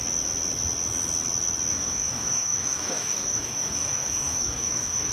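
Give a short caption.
Steady, high-pitched insect chorus.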